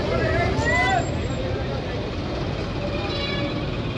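Steady low rumble of bus engines running, with a few voices talking over it in the first second or so.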